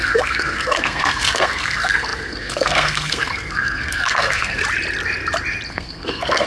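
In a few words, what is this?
water splashing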